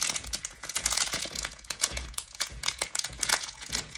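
Clear plastic packaging crinkling as it is handled and opened by hand, a dense run of irregular crackles.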